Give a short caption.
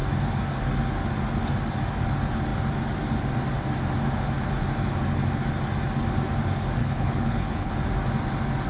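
Steady low mechanical hum with a few constant tones and no change in level.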